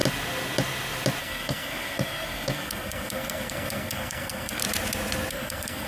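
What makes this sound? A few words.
knocking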